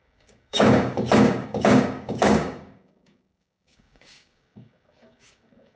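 Steel Monk SMYK glue-pulling slide hammer with a 330 g slide, jerked four times in quick succession, about two a second. Each time the sliding weight slams against its stop with a sharp clack and a short ring, pulling on a glued tab to lift a dent in a car fender.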